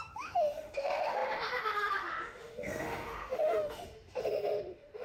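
A young child laughing in repeated high-pitched bursts.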